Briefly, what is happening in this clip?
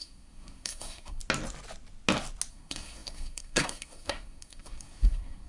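Black magnetic slime (glue-and-borax putty with fine metal filings) being pressed and squished by hand, giving a string of sharp sticky crackles and pops.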